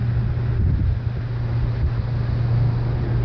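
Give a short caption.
Outboard motor running as a boat travels across open water.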